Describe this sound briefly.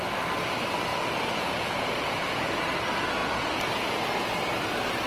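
Steady running noise of a model steam locomotive and other model trains on a layout: an even mechanical hum and rail hiss, with faint steady whine and low hum in the hall.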